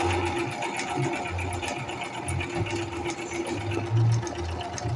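Milenio metal-frame household sewing machine sewing a zigzag stitch on denim. It runs steadily and smoothly, with a fast, even ticking of needle strokes over the hum of its motor.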